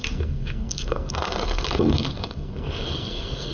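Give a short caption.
Close-miked crunching and chewing of a crispy fried Korean corn dog.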